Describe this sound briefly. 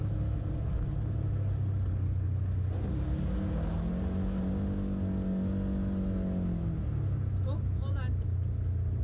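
Polaris General side-by-side's engine running as it drives a dirt trail, its pitch climbing and dropping back several times as the throttle is opened and eased.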